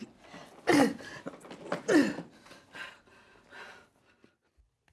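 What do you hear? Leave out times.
A dancer's breathing and gasps.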